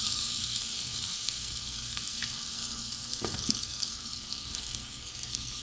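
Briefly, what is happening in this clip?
A pan of chicken and vegetable stew sizzling on a gas stove.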